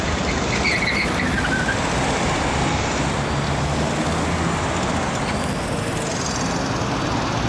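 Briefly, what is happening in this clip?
Steady road traffic: cars, vans and trucks driving past on a wide multi-lane city street, with a continuous hum of engines and tyres.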